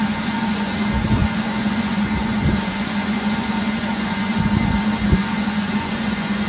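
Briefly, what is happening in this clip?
Steady hum and whine of network equipment cooling fans running, with a few dull low knocks from handling the gear.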